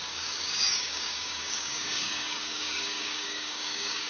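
Steady hissing noise with a faint low hum under it, even and unbroken.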